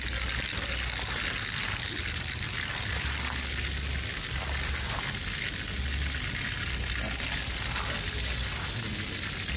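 Remote-control toy centipede walking, its small gear motor and many plastic legs scuttling as a steady high hiss.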